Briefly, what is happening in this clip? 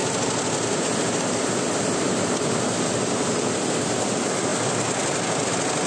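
Computerized embroidery machine running steadily, its needle head stitching silver metallic cord onto fabric at an even pace.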